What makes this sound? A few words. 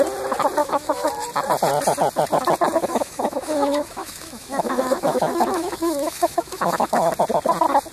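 chickens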